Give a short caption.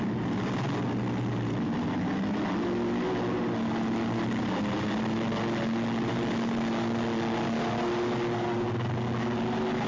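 Several demolition derby mini-vans, trucks and SUVs with their engines running and revving at once: a loud, continuous mix of engine tones that rise and fall.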